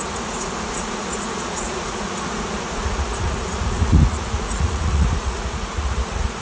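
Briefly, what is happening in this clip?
A swarm of honey bees buzzing in a dense, steady hum as it flies around and settles into a swarm trap.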